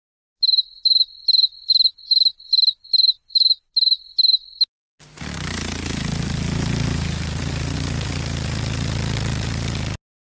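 Recorded cricket chirping: about eleven short, high, evenly spaced chirps, between two and three a second, stopping abruptly. After a short gap comes a steady whirring of dragonfly wings for about five seconds, which cuts off suddenly.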